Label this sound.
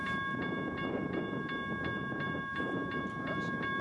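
crossing bell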